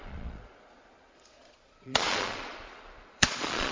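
Shotgun shots at driven pheasants: one bang about two seconds in and two sharper, closer bangs near the end, each trailing off in a long echo through the woods.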